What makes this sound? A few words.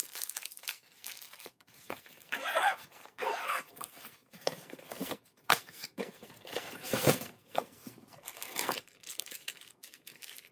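packaging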